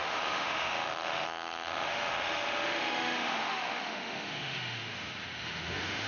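Small engine on a homemade wheeled frame running at high revs, then throttled back about three and a half seconds in, its pitch falling steeply to a low idle.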